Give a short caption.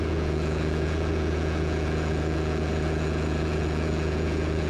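John Deere 1025R compact tractor's three-cylinder diesel engine running steadily at constant speed while driving a 47-inch snowblower.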